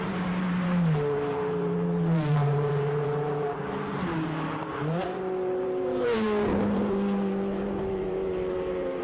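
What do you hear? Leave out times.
Ferrari 360 Challenge Stradale 3.6-litre V8 engines accelerating hard past on the road, the pitch holding or climbing in each gear and dropping sharply at each upshift, over and over. Sharp cracks come at several of the shifts.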